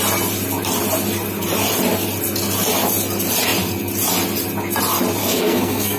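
Wooden spatula stirring and scraping dry granulated sugar around an aluminium pan, in regular strokes about three every two seconds. The sugar is being heated without water on a medium flame, slowly melting into syrup.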